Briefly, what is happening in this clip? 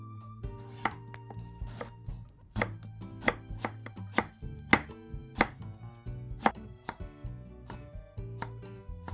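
Kitchen knife chopping daikon radish on a cutting board.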